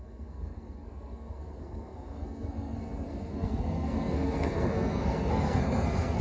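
Indian Railways electric locomotive hauling an express passenger train, approaching and passing close by: a rumble of wheels on the rails that builds steadily and is loudest in the last few seconds, as the locomotive goes past.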